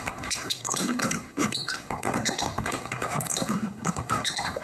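White-faced capuchin monkey giving a string of short, high-pitched squeaks and chirps, mixed with small clicks of a plastic bottle cap being handled.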